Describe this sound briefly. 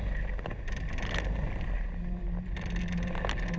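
Wind buffeting the microphone with water rushing and splashing, on a Hobie Cat 16 catamaran under sail at speed.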